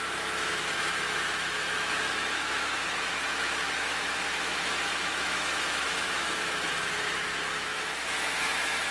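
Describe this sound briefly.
Stump grinder's engine running at speed while its cutting wheel grinds into a tree stump, the engine pitch wavering slightly as the wheel bites.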